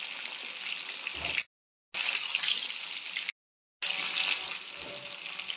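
Fish pieces sizzling as they shallow-fry in hot oil in a pan, a steady crackling hiss broken twice by brief dead-silent gaps.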